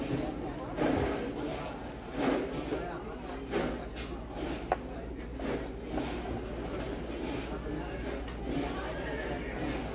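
Restaurant dining-room noise: indistinct voices and chatter, with a few short sharp clicks of forks and dishes (the sharpest about four and a half seconds in), over a steady low hum.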